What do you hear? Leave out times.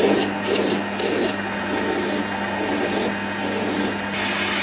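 Metal lathe running.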